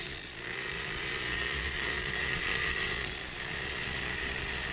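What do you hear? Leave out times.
Motorcycle engine heard from the rider's seat: it runs along.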